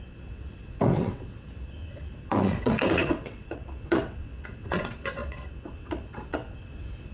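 Glass mason-jar mugs with metal lids being set down and shuffled on a wooden cabinet shelf: a string of knocks and clinks, the loudest cluster about two and a half seconds in, then lighter taps.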